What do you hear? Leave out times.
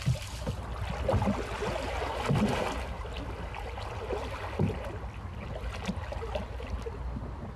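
Single-bladed canoe paddle stroking through calm water beside an open canoe: repeated splashes and gurgles as the blade dips and pulls, with a few short sharp knocks.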